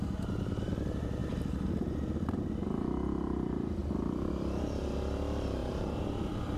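Royal Enfield Continental GT 650 parallel-twin engine accelerating away, its pitch climbing as it pulls through the gears.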